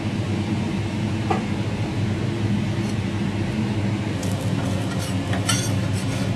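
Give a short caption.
Steel teppanyaki spatula and knife clicking and scraping on a hot steel griddle and slate serving plates, with a sharp metal click now and then.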